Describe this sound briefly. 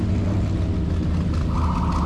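Engines of off-road race vehicles, UTVs and a desert buggy, running as they drive past one after another at parade pace, their pitch rising and falling as they rev.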